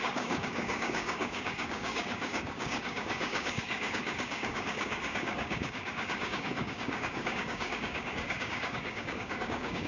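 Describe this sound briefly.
Steam locomotive 60163 Tornado, a three-cylinder A1 Pacific, working a train with a steady rapid chuff of exhaust and hissing steam, heard from an open carriage window along with the carriages running on the rails.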